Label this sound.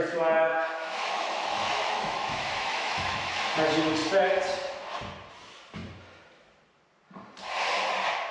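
plastering trowel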